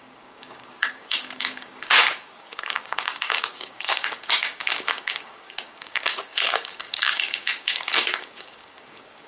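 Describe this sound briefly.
Hands squeezing and working a plastic toy shell.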